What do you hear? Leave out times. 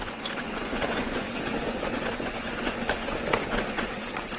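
Mountain bike riding over a rough, stony track: steady rolling and rushing noise with the bike rattling, and a couple of sharp knocks.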